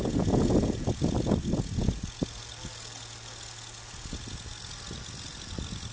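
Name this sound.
wind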